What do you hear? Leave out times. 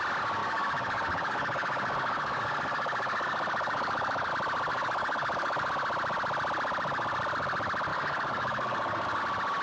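A siren-like alarm sound blasted without a break at full volume through banks of horn loudspeakers, harsh and packed into a narrow band of mid pitches, with a steady whistling tone coming and going on top.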